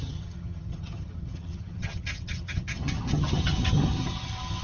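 Steady low electrical hum at the repair bench, with scattered small clicks and handling sounds from about two seconds in and one sharper knock near the end.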